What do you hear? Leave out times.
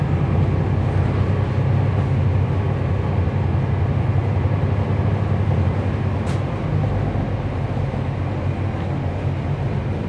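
Cummins ISL9 diesel engine of a NABI transit bus with a ZF Ecolife six-speed automatic, heard from inside the moving bus.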